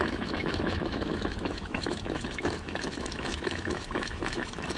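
Whole duck deep-frying in hot peanut oil: the oil bubbles and sizzles steadily with dense crackling.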